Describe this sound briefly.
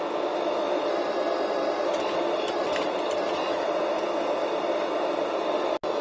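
Forging press running steadily as it squeezes a red-hot damascus steel billet between flat dies, with faint irregular ticks.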